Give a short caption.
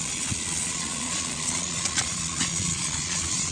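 A steady low mechanical hum, like a motor or engine running, with scattered light clicks.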